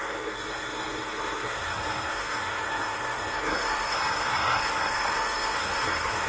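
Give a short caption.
Variable-speed 24-volt motor driving a Myford lathe's high-speed headstock spindle through a belt.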